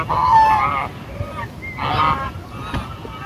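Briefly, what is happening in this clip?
A flock of white domestic geese honking, many calls overlapping in irregular bursts with short gaps between.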